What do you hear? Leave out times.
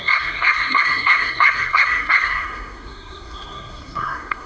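Hand-held turkey call worked in loud runs of raspy yelps.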